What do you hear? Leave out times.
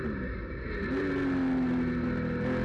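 Porsche 911 SC's air-cooled flat-six at full throttle on track, heard from inside the cabin. The pitch climbs through long pulls and drops sharply a few times at gear changes and under braking.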